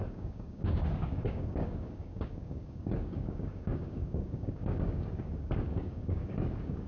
Lange Str., Hamm, Germany - first day of year
Nordrhein-Westfalen, Deutschland, 1 January 2015